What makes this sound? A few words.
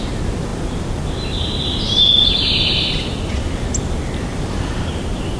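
songbird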